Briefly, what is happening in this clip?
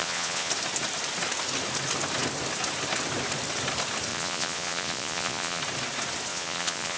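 Steady rain falling, with a dense patter of individual drops, and thunder rumbling.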